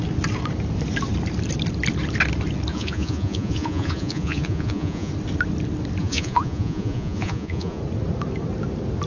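Water dripping and trickling close by, with many small scattered ticks and splashes over a steady low hum.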